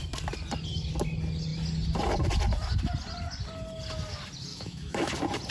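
A baby elephant playing on packed dirt: a few loud dull thuds about two and a half seconds in. They come just after a steady low hum stops, and a faint thin call is heard a little later.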